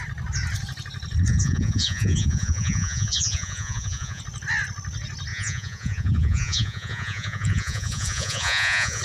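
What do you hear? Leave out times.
Crows cawing repeatedly.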